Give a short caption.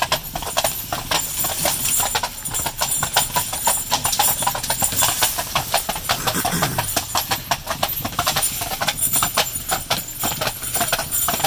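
A pair of carriage horses' hooves clip-clopping on a paved road in a steady, quick, overlapping rhythm.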